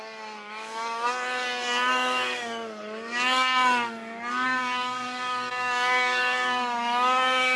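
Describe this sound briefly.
Snowmobile engine at high revs as the sled climbs a steep chute.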